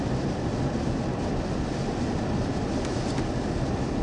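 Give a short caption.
Steady drone of a car driving on a wet highway, heard inside the cabin: tyres on wet pavement and engine hum, with rain and wind against the car.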